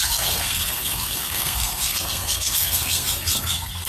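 Water splashing and trickling from the bubbling fountain in a stock-tank koi pond, with small birds chirping in the second half.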